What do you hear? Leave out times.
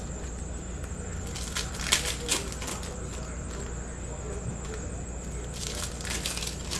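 Foil trading-card pack wrappers being torn open and the cards handled.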